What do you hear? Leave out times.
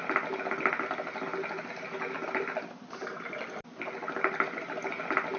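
Water bubbling and gurgling through a hookah's base as smoke is drawn, a dense run of small pops.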